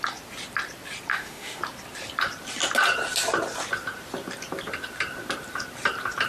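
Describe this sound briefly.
A kitten eating from a bowl: irregular wet clicks and crunches of chewing.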